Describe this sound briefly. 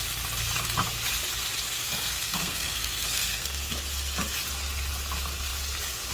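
Pork pieces and chopped red onion sizzling in avocado oil in a nonstick frying pan, stirred with a silicone spatula, with small scraping taps.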